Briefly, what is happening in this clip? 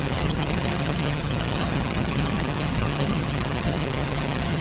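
Compact farm tractor's engine running steadily as it drives through tall grass.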